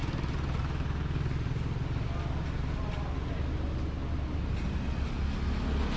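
Street traffic: motorcycles and cars passing close by, over a steady low rumble.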